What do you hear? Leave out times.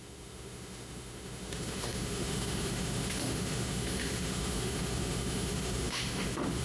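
Impact wrench hammering the wheel's 21 mm lug nuts loose in about five short bursts, most ending in a falling whine as the tool spins down.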